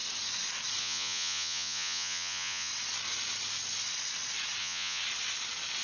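Water jet spraying steadily onto whole mullet to blast their scales off: a continuous hiss of water.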